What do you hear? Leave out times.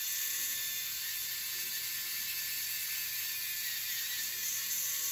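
Podiatry electric nail drill with a rotary burr running in a steady, high-pitched whine as it grinds down thickened, fungus-infected toenails.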